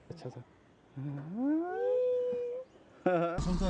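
A single long, howl-like vocal 'ooo' from a person's voice, gliding up from low to high pitch and then holding the high note briefly. Near the end a man starts talking over the steady low hum of a car cabin.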